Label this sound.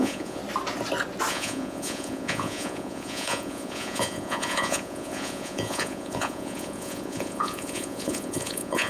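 spoon and bowl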